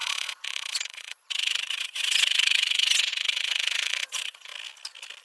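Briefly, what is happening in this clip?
Graphite pencil scratching on paper in hatching strokes, broken by short gaps where the pencil lifts.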